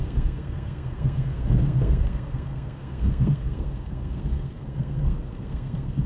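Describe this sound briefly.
Car driving on a wet, potholed street, heard through the dashcam inside the cabin: a steady low engine and tyre rumble.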